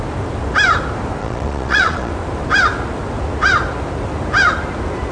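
American crow cawing five times, about a second apart, each caw rising and then dropping in pitch.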